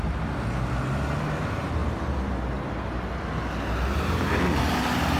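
Road traffic driving past on a multi-lane road: a steady rumble of vans and light trucks with tyre noise. About four and a half seconds in, a vehicle passes close and its engine note falls in pitch as it goes by.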